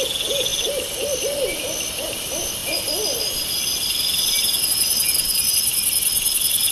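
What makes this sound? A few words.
owl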